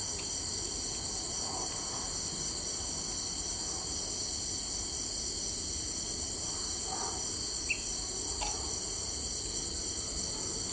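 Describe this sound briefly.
Steady chorus of insects, crickets or similar, making a continuous high, finely pulsing buzz.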